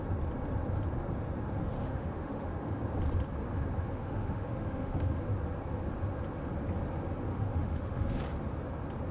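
Road and tyre noise inside the cabin of a Chrysler Pacifica minivan driving along a city road: a steady low rumble with a faint steady hum. Two brief faint clicks or rattles come about three and eight seconds in.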